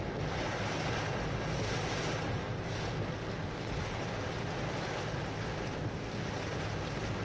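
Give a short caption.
Steady rushing noise of a car driving through heavy rain, heard from inside the car: rain on the windscreen and body and tyres on the wet road, with no distinct events.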